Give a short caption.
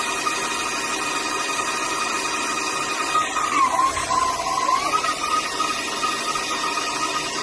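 Small CNC lathe turning a part: the spindle drive runs with a steady high whine over the hiss of the tool cutting.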